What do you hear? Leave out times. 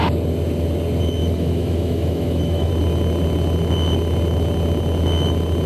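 A light aircraft's engine and propeller drone steadily, heard inside the cockpit.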